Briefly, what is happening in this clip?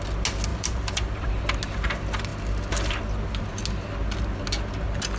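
Scattered light clicks, ticks and crinkles from handling an iPhone 7 Plus frame on a bench and peeling the plastic liner off its new waterproof adhesive seal.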